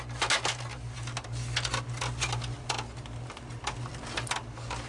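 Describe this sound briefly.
Plastic housing of a Honeywell HW-690 window fan being handled and pried apart by hand: dense, irregular clicks, creaks and rattles of the plastic panels and snap tabs, over a steady low hum.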